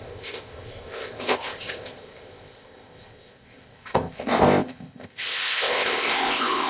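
A short loud knock, then an angle grinder starts suddenly about two thirds of the way in and runs steadily and loudly, cutting into the plastic body of a child's ride-on toy car.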